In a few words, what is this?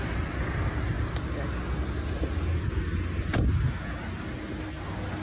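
car door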